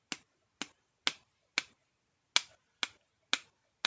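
Metal scissors clicking about twice a second, eight sharp clicks with a brief pause in the middle, as they are worked over the card to spatter ink droplets for a droplet effect.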